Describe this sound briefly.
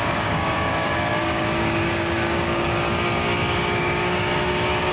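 Honda NSX-R's 3.0-litre V6, heard from inside the cabin, accelerating hard at high revs.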